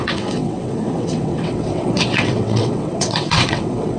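Light scattered clicks and taps of small drone parts and tools being handled, with one sharper knock almost three and a half seconds in, over a faint low hum.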